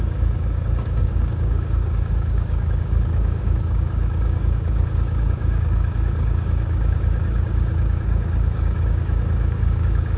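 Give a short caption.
Tractor diesel engine running at a steady idle with an even, unbroken beat.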